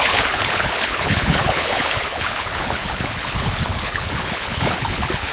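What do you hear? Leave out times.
Running water, a steady rushing and trickling.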